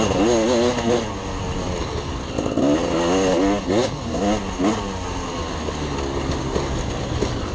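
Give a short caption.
Dirt bike engine revving hard at speed.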